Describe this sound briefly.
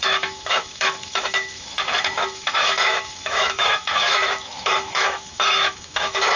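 A metal utensil scraping back and forth across an electric hot plate's nonstick pan, spreading melting butter, which sizzles.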